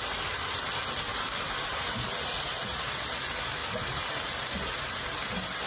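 Steady sizzling of food frying in hot fat on a gas hob: diced chicken in butter and oil being stirred with a silicone spatula, with prawns frying in a second pan alongside.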